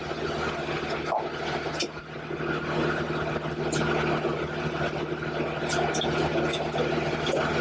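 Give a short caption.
Steady low mechanical hum inside a produce trailer, with a few light knocks and rustles as the excess of a cargo strap is knotted off against stretch-wrapped cabbage boxes.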